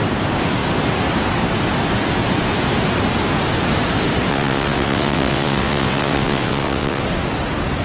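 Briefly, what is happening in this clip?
Whitewater river rushing through rapids over boulders.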